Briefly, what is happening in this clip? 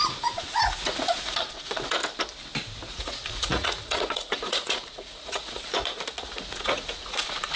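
A litter of three-week-old Weimaraner puppies playing, with many short high-pitched squeaks and whimpers, a few small growls, and scrabbling and clicking of paws and toys. The sounds come in quick, uneven bursts.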